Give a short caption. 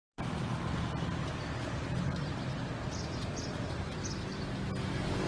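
Street traffic.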